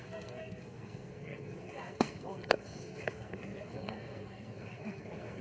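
A pitched baseball popping into the catcher's leather mitt: two sharp pops about half a second apart near the middle, over background chatter from spectators.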